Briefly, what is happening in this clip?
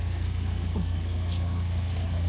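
Insects chirring steadily at a high pitch over a low rumble.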